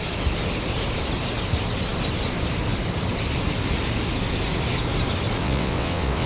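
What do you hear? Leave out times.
Dense, unbroken chirping of a huge flock of small birds crowding a waterhole to drink, with a steady low rushing noise underneath.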